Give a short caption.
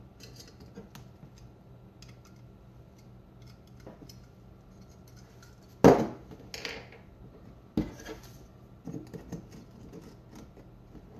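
Small metal clicks, taps and scrapes from screws and a tiny eyeglasses Allen wrench working on an aluminum case end plate, which is being screwed on by hand.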